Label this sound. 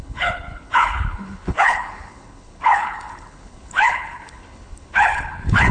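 dog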